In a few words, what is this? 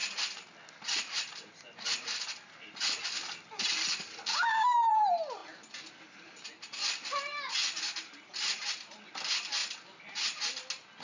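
trampoline springs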